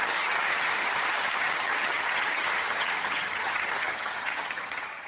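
Audience applauding: a steady wash of clapping with scattered single claps standing out, dying away near the end.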